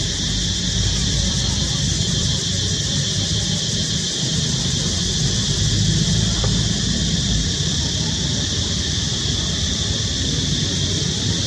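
A steady, high-pitched chorus of insects, with no breaks.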